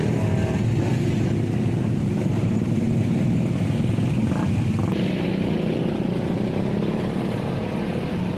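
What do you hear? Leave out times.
Motorcycle and scooter engines running steadily, with a crowd of people talking over them.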